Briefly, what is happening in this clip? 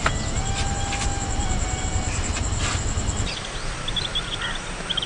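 Pond-side ambience: many short, high bird chirps over a steady thin high insect whine.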